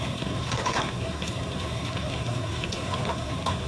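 Hand wire strippers clicking as they bite and pull the insulation off a 14-gauge copper wire: a short cluster of clicks about a second in, a few faint ticks, then one sharp click at the end.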